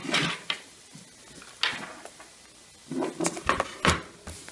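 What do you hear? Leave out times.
Handling noise from an Apple USB SuperDrive's aluminium case being turned and shifted on a wooden desk: irregular scrapes and sharp knocks.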